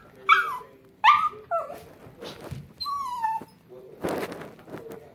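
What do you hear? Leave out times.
Small long-haired dog crying in distress as its owner leaves: four short high yelps in quick succession.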